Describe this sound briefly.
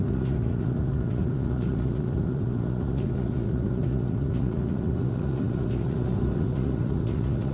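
Light propeller airplane's engine and propeller droning steadily in cruise flight, heard from inside the cabin as a loud, even hum with a constant low pitch.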